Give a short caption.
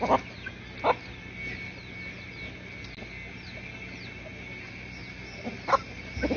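A flock of backyard chickens clucking as they forage.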